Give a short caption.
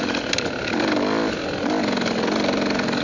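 KTM 300 XC two-stroke single-cylinder dirt bike engine, heard from a camera mounted on the bike, revving up and falling back again and again with the throttle. Sharp clicks and knocks come through now and then.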